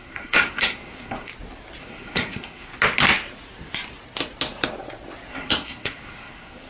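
Hands unwrapping and handling a shrink-wrapped deck of game cards: scattered light plastic crinkles and clicks, the loudest cluster about three seconds in.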